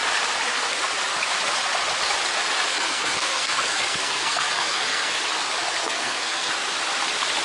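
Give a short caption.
A small rocky forest stream running and cascading over rock slabs, giving a steady rushing hiss, with a few faint knocks.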